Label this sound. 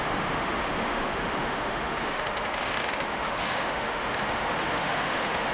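background noise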